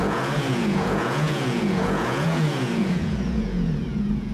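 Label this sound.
motorcycle engine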